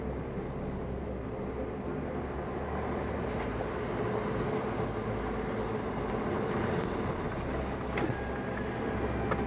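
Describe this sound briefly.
Suzuki Jimny JB64's 660 cc turbocharged three-cylinder engine running steadily at low speed, with tyres rolling over a rough gravel and grass track, heard from inside the cabin.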